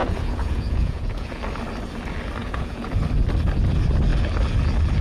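Wind buffeting the camera microphone, mixed with the rumble of mountain bike tyres rolling down a dirt and gravel trail; the rumble gets louder about three seconds in. A brief squeak and a few clicks sound right at the start.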